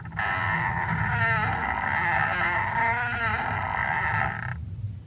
A strange water meter. Nobody's using water, but the counter makes roundtrips, a little +1, a little -1, and... +1, -1, +1, -1...... and again again again... This makes curious sounds !